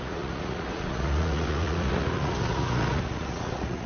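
Street traffic of cars and motor scooters driving past close by. One vehicle's low engine hum swells from about a second in and fades after about three seconds.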